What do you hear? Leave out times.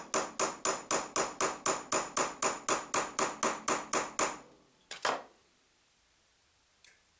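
Claw hammer tapping a screw extractor (easy-out) into a stuck, stripped pilot jet in a Suzuki GS550's Mikuni BS32 carburetor, so the extractor bites into the jet.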